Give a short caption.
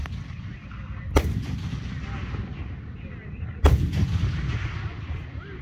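Aerial fireworks booming.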